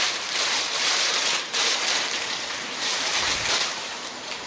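Clear plastic bag crinkling in irregular bursts as it is handled and opened.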